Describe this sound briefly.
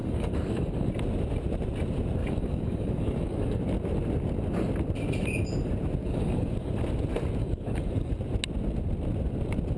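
Alpine coaster sled running fast down its steel rail track: a steady low rumble of the wheels rolling on the rails, with a few sharp clicks along the way.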